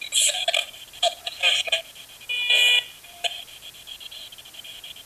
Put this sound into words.
Sound effects > Objects / House appliances
COMRadio-Blue Snowball Microphone, MCU Hand Turbine, Tuning, FM Band Nicholas Judy TDC
A hand turbine radio tuning. FM band.
band, Blue-brand, Blue-Snowball, fm, fm-band, hand, radio, tuning, turbine